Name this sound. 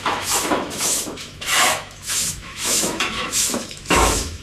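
scraping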